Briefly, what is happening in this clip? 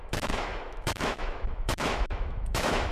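Llama Max-1 .38 Super semi-automatic pistol firing Remington 130-grain full metal jacket rounds.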